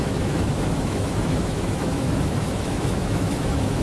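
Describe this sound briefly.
Heavy rain falling steadily on a courtyard and trees: an even, unbroken hiss.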